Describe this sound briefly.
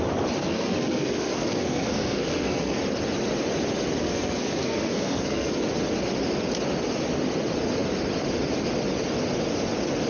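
Steady, even rush of a waterfall and the white-water rapids of a mountain stream.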